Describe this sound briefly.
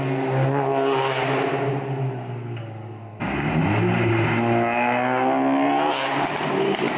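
Modified cars accelerating away one after another through an underpass, exhausts rising in pitch as they rev, first a widebody Subaru WRX's turbocharged flat-four.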